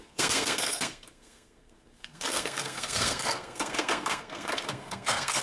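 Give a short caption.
Metal hand tools clattering in a red rolling tool chest's drawers as hands rummage through them.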